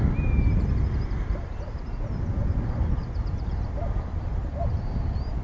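Strong gusty wind buffeting the microphone, a low noise that rises and falls, with faint high bird chirps above it.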